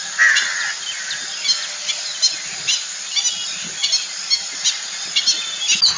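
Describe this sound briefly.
Outdoor wetland ambience: many short bird chirps and calls over a steady high-pitched insect buzz.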